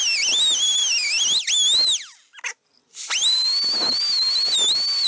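Air die grinder whining at high speed as it scours heavy, scaly rust inside a steel winch motor housing, its pitch dipping and wavering as the tool bears on the metal. It stops about two seconds in and starts again a second later.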